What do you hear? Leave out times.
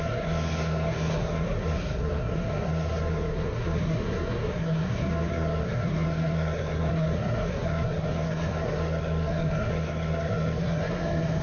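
Motorboat engine running steadily at cruising speed, heard from on board as an even drone over the rush of the water.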